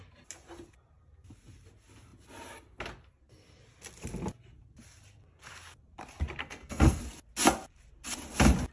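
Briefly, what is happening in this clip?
Kitchen handling noise.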